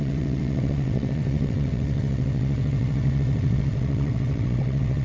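Subaru WRX STI's turbocharged 2.5-litre flat-four engine idling steadily.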